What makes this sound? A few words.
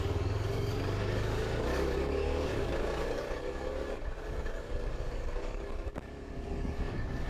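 motorcycle engine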